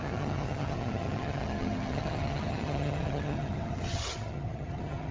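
Diesel railway locomotives passing close by, a loud steady low engine rumble with the rolling noise of the train, and a short sharp hiss about four seconds in.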